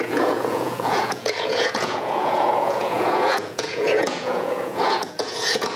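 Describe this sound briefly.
A fingerboard's wheels rolling and its deck and trucks scraping over wooden surfaces, a plywood ramp and a wooden tabletop, with scattered small clicks as the board is pushed and set down.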